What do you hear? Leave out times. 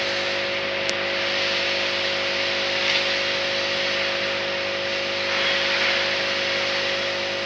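Five-gas exhaust analyzer's internal sampling pump running with a steady hum of several fixed tones while the analyzer warms up and zeroes.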